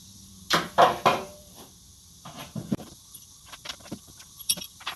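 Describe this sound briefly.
Metal parts clanking and clinking against the steel deck of a Snapper 360z mower as a replacement spindle assembly is handled and fitted with bolts.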